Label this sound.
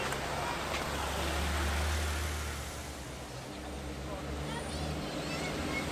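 car engine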